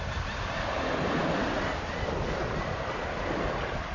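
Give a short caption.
Small waves washing up on a sandy beach.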